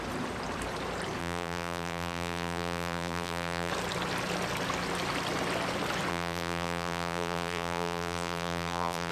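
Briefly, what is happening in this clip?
Whole chickens deep-frying in oil: a steady hissing sizzle flecked with small crackles and pops.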